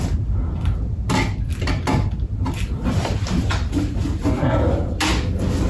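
Short, sporadic bursts of crackling and clicks from tack-welding a car's sill panel with a small Parkside welder, with knocks from handling the torch. The loudest sharp knock comes near the end.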